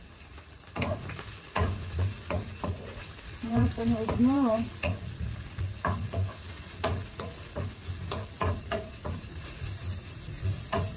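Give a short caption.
Sliced onions and ginger sizzling in olive oil in a frying pan, with a wooden spatula stirring and scraping the pan.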